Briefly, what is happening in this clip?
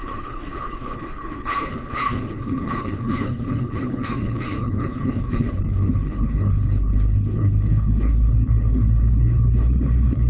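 A train on the move, imitated entirely with a human voice.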